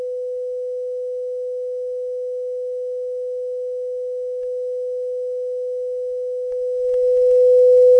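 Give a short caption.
Steady 500 Hz pure sine tone from a computer sound simulation, heard at the listener's position.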